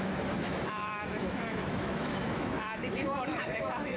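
People's voices talking over the steady low hum of an express train standing at the platform.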